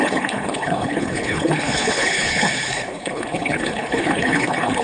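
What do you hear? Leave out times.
Scuba regulator breathing heard underwater.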